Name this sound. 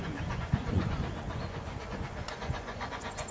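steam train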